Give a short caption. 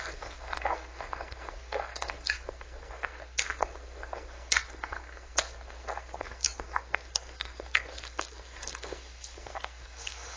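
Close-miked eating of spicy instant noodles: noodles slurped in and chewed, with many irregular sharp wet mouth clicks and smacks.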